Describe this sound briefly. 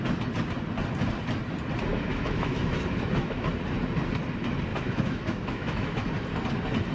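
Steady running noise of a train in motion, a continuous rumble with dense clatter from the wheels on the track.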